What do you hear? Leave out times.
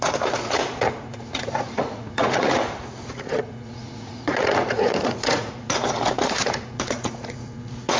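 Cordless screwdriver backing out the screws of a car's plastic fender liner in short runs, with clicks and clatter of the fasteners and plastic liner being handled.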